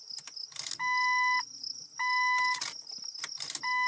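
Jeep Cherokee's dashboard warning chime beeping three times, each beep about half a second long, with sharp clicks as the ignition key is turned on and off. A faint low hum sits underneath: the electric fuel pump priming the fuel rail.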